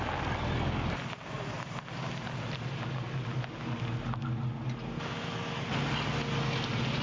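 Classic Chevrolet C10 pickup engines running at low speed as the trucks roll slowly past on gravel, one after another. The sound changes abruptly as one truck gives way to the next, about a second in and again about five seconds in.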